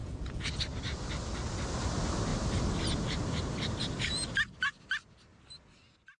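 Wind buffeting the microphone with a small long-haired dog panting close by. About four seconds in come three short, rising, high-pitched squeaks, and then the sound falls away.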